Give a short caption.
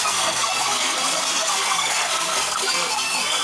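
A large flock of sheep on the move, their neck bells clanking continuously, with many sheep bleating.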